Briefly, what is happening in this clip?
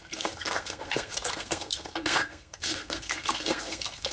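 A young pig eating wet slop from a trough: continuous slurping and smacking with many quick wet clicks of chomping jaws, and crunching of eggshells in the slop.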